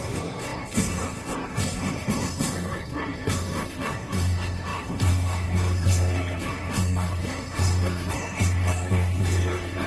folk singers, agricultural initiative gives bags full of apples to people
Oporto, Portugal, 16 October, ~14:00